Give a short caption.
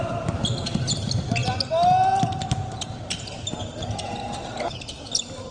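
Live court sound in a big gym: a basketball bouncing on the hardwood floor in sharp repeated thuds, with short squeaks and voices echoing in the hall. The sound changes abruptly a few times where the footage is cut.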